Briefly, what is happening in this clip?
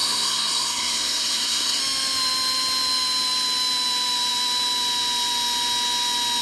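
Electric drill with a stepped bit boring a hole in 4 mm polycarbonate sheet.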